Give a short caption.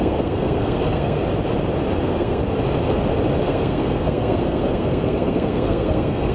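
Steady rumble of a vehicle travelling along a road: constant tyre and wind noise with no distinct engine note and no changes.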